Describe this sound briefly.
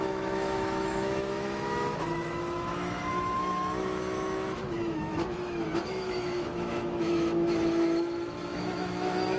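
Porsche 991.2 GT3 Cup race car's 4.0-litre flat-six at high revs under hard acceleration, heard from inside the cockpit.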